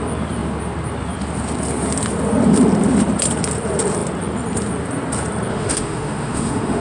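Insects chirring in a steady, high, pulsing trill. A patch of low rustling noise comes about two and a half seconds in, and two sharp clicks follow, the louder about three seconds in and another about five and a half seconds in.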